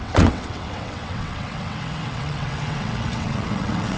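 A single loud slam about half a second in, a van door being shut, followed by a steady low hum.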